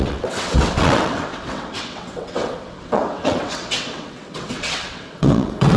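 Knocks and thuds of moving bags and cases being set down on a folding hand truck and a tile floor, with a plastic bag rustling. The two heaviest thumps come close together near the end.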